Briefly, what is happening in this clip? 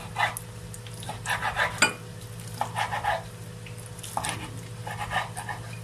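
A knife cutting raw chicken breast into cubes on a wooden cutting board.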